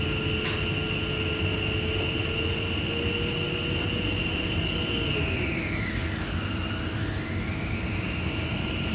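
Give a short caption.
Drilling rig machinery running steadily with a whine over a low rumble.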